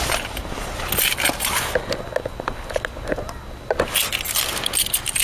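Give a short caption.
Car keys jangling and a remote key fob being handled, in scattered light clicks and rattles. No engine is running.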